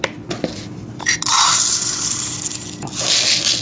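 Dry rice and mixed grains poured from a small plastic cup into a plastic colander bowl. A few light clicks are followed by a long rattling hiss of grains, then a second, shorter pour near the end.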